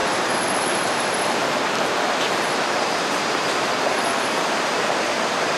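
Steady, even rushing noise of a city street, with no distinct event standing out.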